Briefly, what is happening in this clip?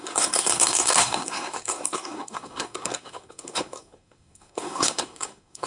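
Thin clear plastic blister packaging crinkling and crackling as it is flexed and pulled by hand.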